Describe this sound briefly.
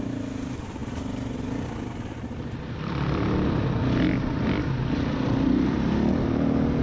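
A 250 cc dirt bike engine running under way, its pitch rising and falling with the throttle.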